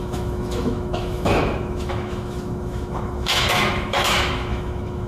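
A few short clattering knocks of handling: one a little under one and a half seconds in and two close together around three and a half seconds in, each dying away quickly, over a faint steady hum.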